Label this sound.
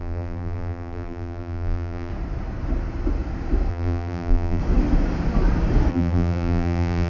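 freight train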